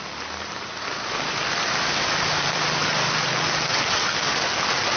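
Steady rain falling on a wet, muddy road, swelling over the first two seconds and then holding even.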